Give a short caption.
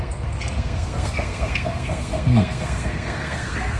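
Birds chirping and calling on and off over a steady low outdoor rumble.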